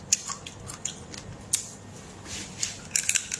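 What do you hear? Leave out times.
Close-up eating sounds of marinated crab pieces being bitten and chewed: many irregular sharp crunches and clicks of shell, with wet mouth sounds in between.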